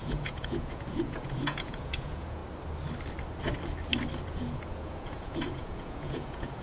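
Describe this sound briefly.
Mechanical end-stop limit switch clicking.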